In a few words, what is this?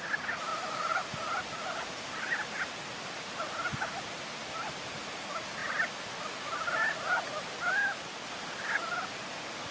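frog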